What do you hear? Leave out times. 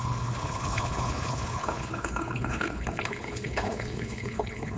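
Water heating in a steel pot before the boil: a faint steady hiss with a thin whine.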